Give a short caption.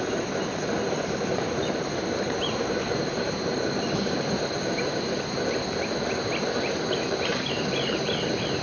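Rainforest insects droning in a steady, unbroken chorus of several shrill tones.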